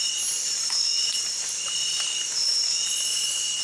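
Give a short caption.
Night-time rainforest insect chorus: a steady high-pitched shrill.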